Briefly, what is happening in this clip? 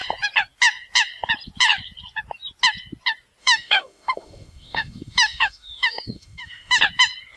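Eurasian coots calling: many short, sharp, honking calls in rapid succession, several birds overlapping, the calls used to draw in a flock.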